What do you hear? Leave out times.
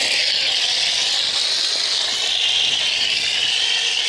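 Water from an open garden hose at ordinary tap pressure spraying onto a dirt bike and splattering off its plastics, wheel and ground, a steady hiss, rinsing off soap foam and loosened mud.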